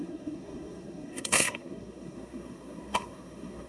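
Handling noises from injecting seasoning liquid into potatoes with a needle injector: a short noisy rustle-squirt about one and a half seconds in and a single sharp click a little after three seconds, over a steady low hum.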